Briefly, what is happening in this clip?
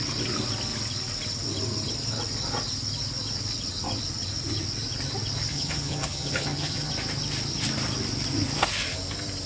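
Insects chirring in a steady high drone over faint outdoor background sounds.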